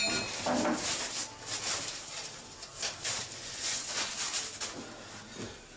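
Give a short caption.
Hands being wiped clean on a cloth rag: an irregular run of rubbing and rustling strokes.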